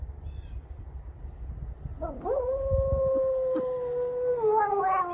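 A dog howling: one long howl starting about two seconds in, held steady, then falling in pitch before it stops near the end.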